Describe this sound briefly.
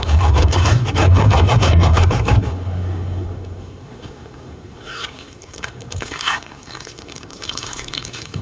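Kitchen cooking sounds: a utensil clinking and scraping against a pot and a ceramic bowl as cooked pasta, potatoes and chard are stirred and tossed, with wet squelching of the food.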